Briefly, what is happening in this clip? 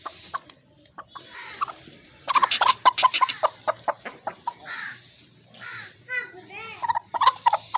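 Aseel hen clucking repeatedly while held and handled.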